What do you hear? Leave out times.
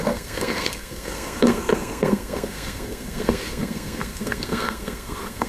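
Plastic spark-plug access cover being set onto the plastic housing of a Black+Decker BXGNi2200E inverter generator and its screw turned with a screwdriver: faint scattered clicks and scrapes.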